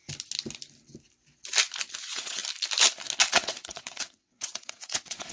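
Foil Pokémon card booster-pack wrapper being torn open and crinkled as the cards are pulled out. It crackles on and off, loudest in the middle, with a short pause near the end.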